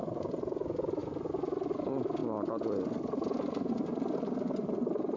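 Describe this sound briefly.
Bow-and-ribbon hummer on a giant Balinese kite droning loudly and steadily in the wind.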